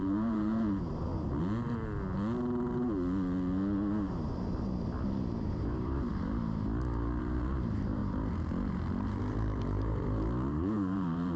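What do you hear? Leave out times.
Motocross bike engine revving up and backing off again and again.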